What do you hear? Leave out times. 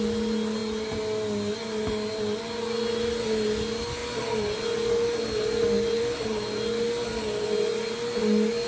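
Bissell PowerForce Compact Turbo, a 6.2-amp bagless upright vacuum, running while it is pushed over carpet.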